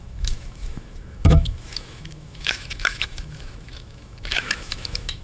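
Objects being handled close to the microphone: scattered clicks and light knocks, with one louder knock about a second in.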